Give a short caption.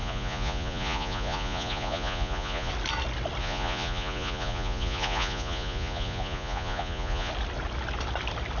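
Wood fire burning in a metal hobo stove with a few sharp pops.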